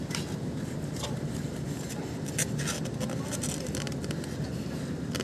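A takeaway food box scraping and tapping against a glass bowl as chicken and rice are tipped out: a handful of short, separate scrapes over a steady low background rumble.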